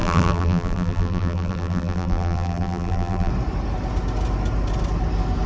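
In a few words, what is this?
combine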